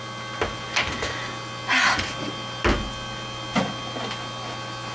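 A few sharp computer mouse clicks, spaced irregularly, over a faint steady electrical hum, with a short swish about two seconds in.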